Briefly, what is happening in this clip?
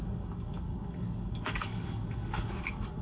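A person chewing a bite of chilled cookies and cream cookie with mint frosting.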